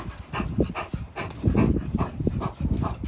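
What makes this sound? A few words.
dog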